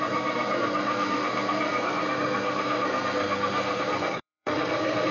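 Stand mixer's electric motor running steadily at very low speed, a constant hum while it mixes flour and sugar. The sound drops out for a split second about four seconds in.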